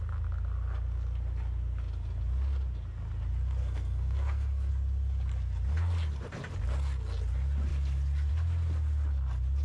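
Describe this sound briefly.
Jeep Wrangler TJ engine running at low, uneven revs as it crawls over boulders, the pitch rising and falling with the throttle, with short scrapes and crunches of tyres and underbody on rock.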